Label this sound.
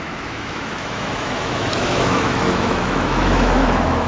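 vehicle engine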